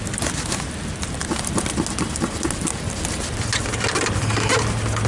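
A cloth rag rubbing and wiping sticky tape residue off the RV's exterior panel, with scattered small scuffs and clicks and a busier patch of rubbing past the middle. A low steady hum comes in a little past halfway.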